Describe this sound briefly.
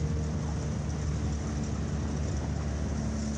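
Yamaha Malta 3 hp outboard motor running steadily under way, holding an even speed, with wind noise on the microphone.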